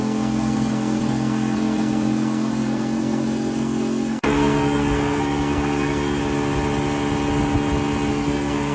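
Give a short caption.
Boat's outboard motor running steadily at speed, an even engine drone.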